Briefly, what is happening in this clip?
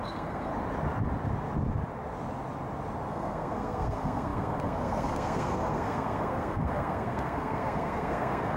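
Steady drone of a Class 70 diesel locomotive standing at the derailment site with its engine running.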